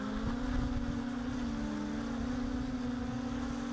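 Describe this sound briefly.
Multirotor hexacopter's electric motors and propellers buzzing steadily under a hiss of rushing air.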